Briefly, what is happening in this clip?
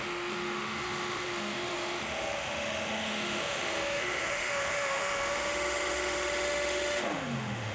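Pickup truck engines at full throttle in a truck pull, held at high steady revs while dragging a weighted pulling sled.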